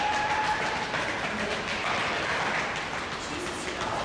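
Busy weight-room din: many quick footfalls of athletes' shoes on a rubber gym floor during a stepping drill, mixed with several people talking at once.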